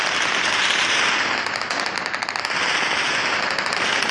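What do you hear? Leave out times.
Sustained automatic gunfire from many weapons at once, the shots overlapping into a nonstop clatter: a heavy exchange of fire in a tribal armed clash.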